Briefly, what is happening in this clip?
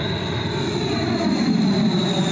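JETFAN-120 PRO electric ducted fan with its HET 800-73 motor, in an Odyssey RC jet in flight: a steady high whine over a rushing of air.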